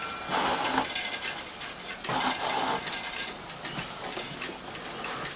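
Triple fusee bracket clock movement ticking evenly, a little over two ticks a second, as it runs on test after being cleaned and rebushed. Patches of rustling noise come and go over the ticking, with a brief scrape near the start.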